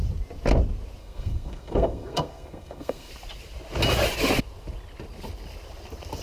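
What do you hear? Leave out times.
Knocks, thumps and rattles of a golf bag full of clubs being handled in the back of a van.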